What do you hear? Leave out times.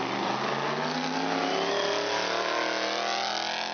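Mud truck engine running hard as the truck drives past, its pitch falling as it goes by.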